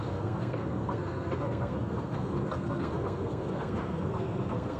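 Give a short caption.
Escalator running, heard close to its moving steps: a steady mechanical rumble with many light clicks from the steps and comb plates.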